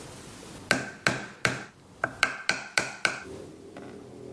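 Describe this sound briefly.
Small hammer tapping a metal nameplate onto a coffee grinder's painted box, fixing the badge in place.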